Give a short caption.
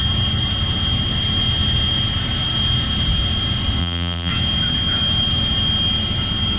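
Steam locomotive No. 89 standing while its tender is filled with water: a steady low rumble with a constant high-pitched whine.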